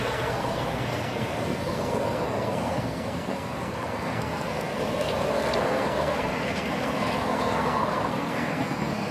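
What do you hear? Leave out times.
Motor traffic going by.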